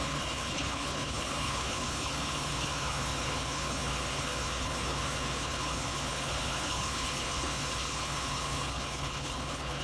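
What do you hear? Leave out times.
Sawmill machinery running, a steady mechanical noise with a constant hum.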